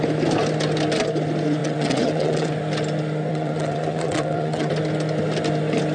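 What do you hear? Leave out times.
Cat mini excavator's diesel engine running steadily under digging load, while the bucket scrapes and knocks through dirt and rock with many short clicks and clunks.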